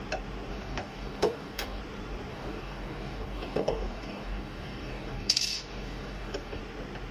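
A screwdriver working at the metal and plastic frame of an HP Scanjet Enterprise 7500 scanner: scattered small clicks and clinks, and one short scrape a little past halfway, over a faint low hum.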